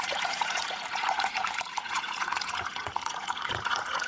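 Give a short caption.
Blended lemon and orange pulp in water being poured from a plastic bowl into a fine-mesh metal strainer, with steady splashing and trickling as the liquid runs through the mesh into the pot below.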